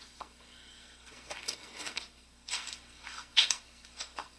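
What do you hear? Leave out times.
Hammer taps driving a glue-coated wooden dowel into a drilled hang hole in the wooden handle of a North Brothers 1530A X egg beater drill, to plug the hole.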